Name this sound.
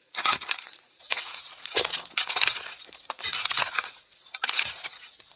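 knocking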